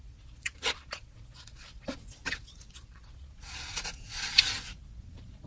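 Plastic fork clicking and scraping against a plastic takeout bowl as food is picked at: a few light, scattered ticks, then a longer soft scrape about four seconds in.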